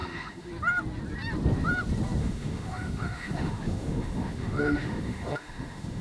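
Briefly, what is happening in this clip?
Snow geese calling: a dense, continuous chorus of short, overlapping honks from a flock. Gusts of wind rumble on the microphone underneath, swelling and fading.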